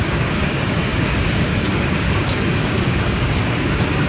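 Steady outdoor background noise with a low rumble, with two faint ticks in the second half.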